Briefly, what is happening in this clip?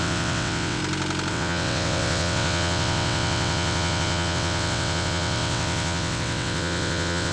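Land Rover 200Tdi 2.5-litre four-cylinder turbo-diesel engine idling steadily at tick-over. The owner is hunting a knock that he says is definitely engine related but cannot place, and that he says hardly shows at tick-over.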